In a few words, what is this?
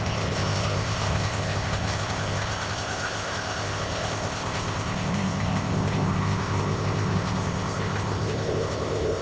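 tractor engine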